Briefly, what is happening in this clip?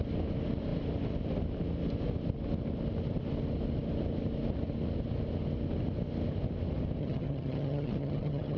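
Ducati Monster 800's air-cooled L-twin engine running steadily at cruising speed on the open road, mixed with a low rumble of wind over the camera's microphone.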